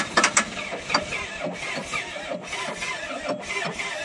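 Diesel engine of a long-abandoned excavator being cranked, firing irregularly in uneven knocks and puffing dark smoke without catching. The knocks come several a second at first, then thin out. It is a sign the engine won't start yet; a dead injector on at least one cylinder was suspected.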